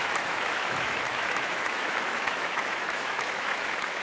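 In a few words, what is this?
applause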